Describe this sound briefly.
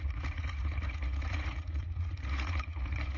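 Mountain bike running fast down a rocky, gravelly trail, heard from a chest-mounted action camera. A steady, heavy wind rumble on the microphone runs over the crunch of tyres on loose stones and the rattle of the bike.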